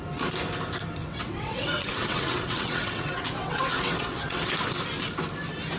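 White Java sparrows in a wire cage: a scatter of short, sharp chirps and clicks mixed with brief wing flutters, busiest from about two seconds in.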